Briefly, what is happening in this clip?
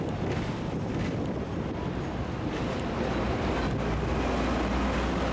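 Hong Kong double-decker electric tram running along street track, heard on board: a steady rumble of wheels on the rails.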